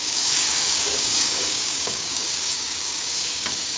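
Chicken pieces frying in hot oil in a karahi, sizzling loudly as yogurt is stirred in with a wooden spoon; the hiss swells suddenly about a third of a second in, then eases slightly.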